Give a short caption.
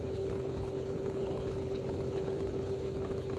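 Pitts S-2B's six-cylinder Lycoming AEIO-540 and propeller running steadily at low taxi power, heard from inside the cockpit.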